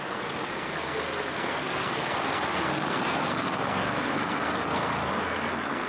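Street traffic with a road vehicle passing close by: the rumble swells to its loudest about three and a half seconds in, then eases off.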